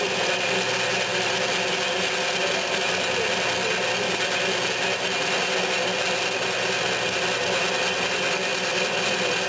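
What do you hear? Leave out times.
Bianco 330SA band saw cutting through a square metal tube at its slow blade speed: a steady, even sawing noise with constant tones under it, with no change as the blade feeds down.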